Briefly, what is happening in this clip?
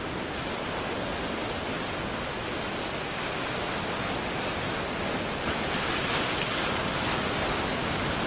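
Ocean waves breaking and washing up a sandy beach in a continuous, even rush of surf.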